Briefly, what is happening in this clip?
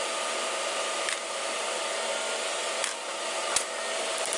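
Steady machinery drone of an engine-room workshop.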